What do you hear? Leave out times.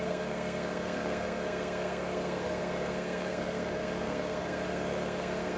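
Honda EX800 portable generator's small four-stroke engine running at a steady, even speed after standing unused for five or six months.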